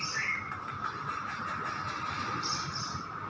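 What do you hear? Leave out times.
Birds calling and chirping, many short calls scattered throughout, over a steady high-pitched tone.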